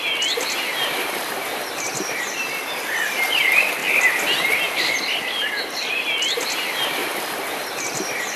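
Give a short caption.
Birds chirping and calling over a steady background hiss.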